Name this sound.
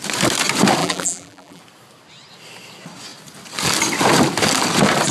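wooden boards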